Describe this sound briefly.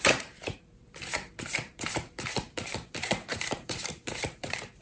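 Tarot cards being shuffled in the hands.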